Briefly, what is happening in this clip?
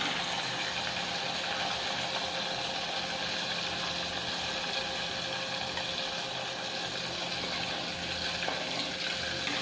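Hot oil sizzling steadily in a pan on a gas burner: the oil left over from frying chicken liver. A faint steady hum runs underneath.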